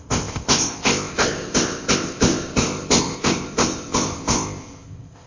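Hammer blows, about a dozen quick, evenly spaced strikes at roughly three a second, stopping about four and a half seconds in.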